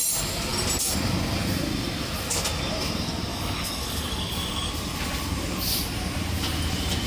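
Steady low rumble of vehicle engines running, with a few sharp clicks scattered through it.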